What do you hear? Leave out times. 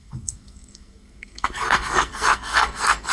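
Steel plow parts being handled and fitted together by hand: scattered knocks, scrapes and rubbing.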